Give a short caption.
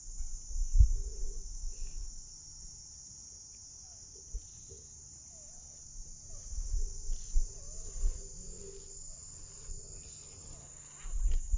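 Insects trilling steadily in a high, even drone.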